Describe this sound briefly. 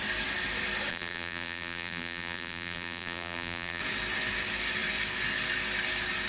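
Stick lip balm filling and capping machine running: the chain conveyor and cap feeder give a steady mechanical hum and hiss.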